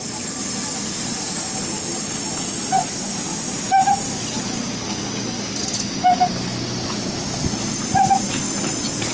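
A bird gives short hooting calls, mostly pairs of quick notes, four times about two seconds apart. The loudest comes about three and a half seconds in, over a steady high-pitched background hiss.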